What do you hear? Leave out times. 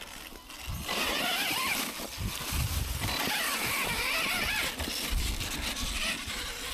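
Losi LMT Grave Digger RC monster truck's brushless electric motor whining in several bursts, the pitch rising and falling as the truck accelerates and lets off, with tyre and chassis noise.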